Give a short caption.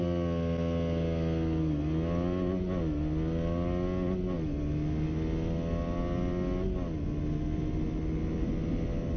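2017 KTM 125 Duke's single-cylinder four-stroke engine on its stock exhaust, accelerating flat out from a standstill. The pitch rises steadily through each gear and dips briefly at four upshifts spread through the run.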